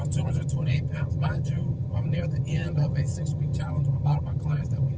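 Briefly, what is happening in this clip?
A man talking inside the cabin of a moving pickup truck, over a steady low drone of engine and road noise.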